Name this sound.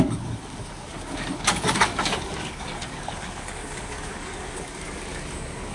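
truck engine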